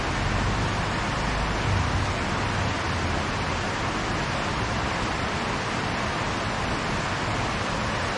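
Steady rain falling in the rainy season, an even hiss without let-up.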